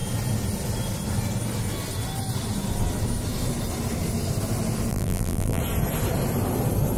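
Light turbine helicopter running on the ground with its main rotor turning: a steady rotor and engine noise with a thin high turbine whine that creeps slightly up in pitch.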